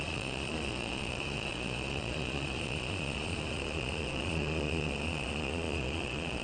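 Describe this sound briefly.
Steady, unbroken chorus of crickets and other insects, a shrill continuous trill.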